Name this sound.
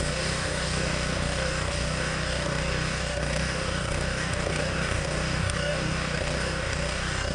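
router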